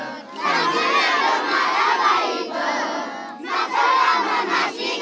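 A crowd of children shouting together, in two loud bursts: one starting about half a second in, the other about three and a half seconds in.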